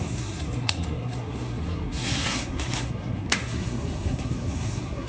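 Nylon webbing being threaded and pulled by hand around the valve neck of a scuba cylinder: rustling swishes with a couple of small sharp clicks, over a steady low hum.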